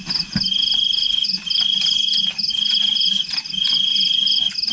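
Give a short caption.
Crickets trilling at night.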